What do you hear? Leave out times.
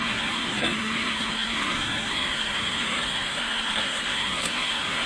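Recirculated wort pouring from the hose outlet straight onto the top of the grain bed in a stainless mash tun, a steady splashing with a few small clicks.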